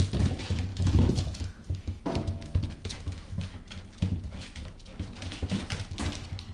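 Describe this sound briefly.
A black Labrador puppy and a Jack Russell terrier playing on carpet: irregular scuffling, paw patter and small knocks.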